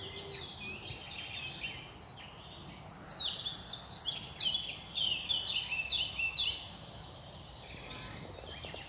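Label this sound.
songbird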